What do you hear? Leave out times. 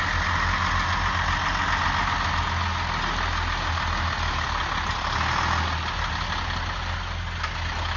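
Heavy military off-road truck's engine running under load as it crawls along a rough forest track.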